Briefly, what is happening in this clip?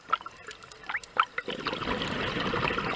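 A scuba diver breathing through a regulator underwater.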